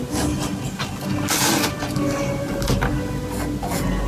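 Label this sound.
paintbrush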